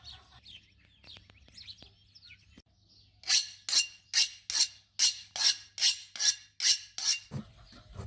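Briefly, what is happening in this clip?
A heavy cleaver chopping a raw beef tail into pieces on a wooden cutting board: single sharp chops with rubbing and scraping between them.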